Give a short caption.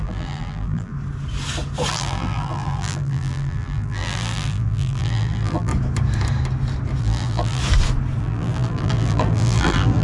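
Scattered light clicks, taps and rustles of hand work at a car's front lower control arm ball joint and ratchet strap, over a steady low hum that grows gradually louder.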